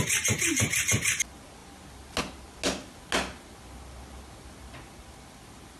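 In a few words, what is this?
cat toy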